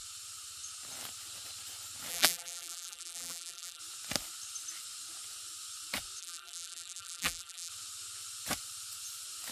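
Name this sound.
digging pole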